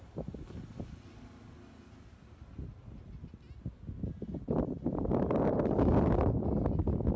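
Wind buffeting a phone microphone: a light rumble at first, then a loud, gusting rumble from about four seconds in that drops off abruptly just after the end.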